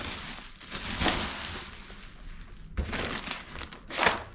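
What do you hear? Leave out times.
Plastic bubble wrap crinkling and rustling as a parcel is pulled open by hand, in irregular bursts with short pauses.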